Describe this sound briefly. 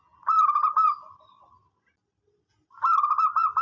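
Zebra dove cooing.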